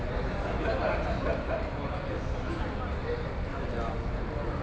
Yilan Station, Taiwan - On the platform
On the platform waiting for the train, Station broadcast messages, Trains arrive at the station, Binaural recordings, Zoom H4n+ Soundman OKM II
Yilan County, Taiwan, 8 November 2013, 12:03